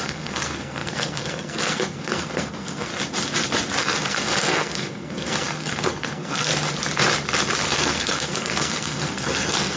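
Plastic courier pouch crinkling and rustling in short, irregular crackles as it is cut open with scissors and handled.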